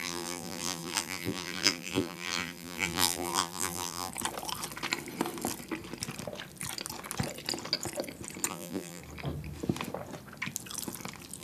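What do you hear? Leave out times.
Close-miked wet chewing of a thick, rare beef steak, a steady stream of small smacking clicks.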